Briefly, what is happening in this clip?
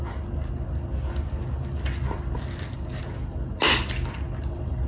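Pruning shears cutting through a thin clear plastic orchid pot, to free roots grown through its holes.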